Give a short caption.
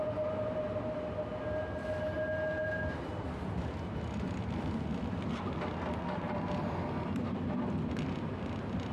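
A restored vintage PCC streetcar running, heard from inside the car.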